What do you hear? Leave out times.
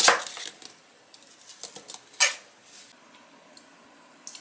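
Kitchen knife chopping peeled potatoes on a cutting board.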